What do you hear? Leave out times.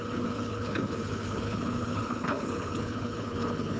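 Sumitomo hydraulic excavator's diesel engine running steadily under load as it digs, a constant hum with a few faint knocks.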